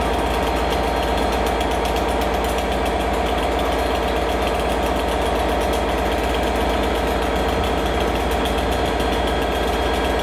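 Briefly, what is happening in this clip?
Class 37 diesel locomotive's English Electric V12 engine running steadily as the locomotive rolls in, a constant low drone with a hum of layered tones.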